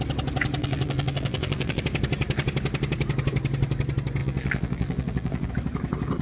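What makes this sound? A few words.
boat engine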